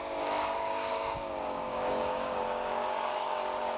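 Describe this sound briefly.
V8 engines of swapped off-road Jeeps running at high revs as they power through snow. The pitch holds high and wavers.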